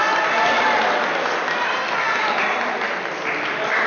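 Audience applauding steadily, with voices over it.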